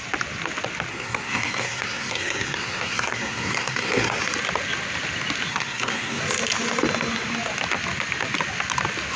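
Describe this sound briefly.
Close-up eating sounds: wet chewing and mouth-smacking over rice and pork eaten by hand.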